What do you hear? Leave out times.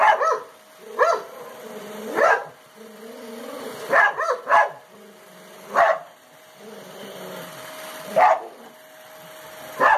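Dog barking again and again at a running upright vacuum cleaner: scattered single barks.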